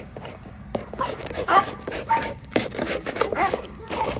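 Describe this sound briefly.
Anatolian shepherd dog whimpering in a few short high whines while it waits for its food, with irregular small clicks and scuffs around it.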